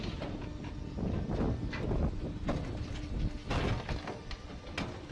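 Firewood processor working a large log: a steady machine hum under repeated loud wooden knocks and clatter as the log and cut rounds shift.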